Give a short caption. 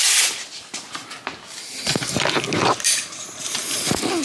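A bird chirps a short run of quick repeated notes.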